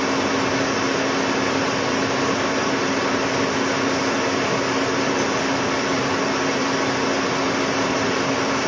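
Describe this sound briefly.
Metal lathe running steadily while taking a light spring cut on a jack screw: a constant motor and gear hum with one steady tone.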